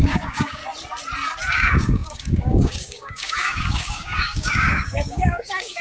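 Voices of a group of people walking in a rally, raised calls coming and going, over irregular low rumbling on the microphone.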